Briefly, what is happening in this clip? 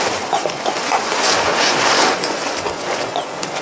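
Plastic cupping cups being set on skin and evacuated with a hand vacuum pump gun: a few sharp plastic clicks and two short stretches of hissing as the pump draws air out of the cups.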